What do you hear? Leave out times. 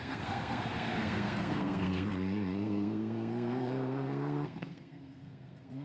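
Rally cars on a gravel stage, a Mitsubishi Lancer Evolution's turbocharged four-cylinder under hard acceleration.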